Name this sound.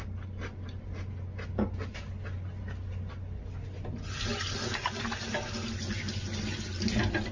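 water tap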